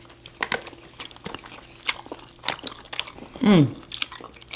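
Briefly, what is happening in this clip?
Close-up eating sounds: bites and crunchy, wet chewing of a burrito or quesadilla, many short clicks and crunches.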